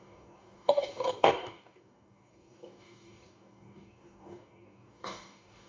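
Glass jars and lids clattering against each other and the kitchen counter: a quick run of clinks and knocks about a second in, then a single knock near the end.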